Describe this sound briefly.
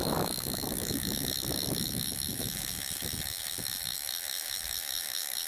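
Fly reel's click-pawl ratchet buzzing steadily as line runs off the spool: a hooked salmon taking line.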